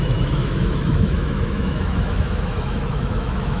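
Steady low rumble with a light hiss inside a parked car's cabin, with no distinct events.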